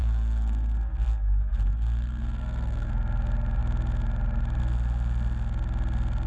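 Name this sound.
ATV engine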